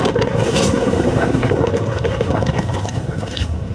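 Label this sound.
pouring water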